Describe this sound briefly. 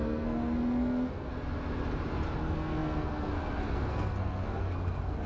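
Porsche 911's flat-six engine at racing speed, heard from inside the cabin.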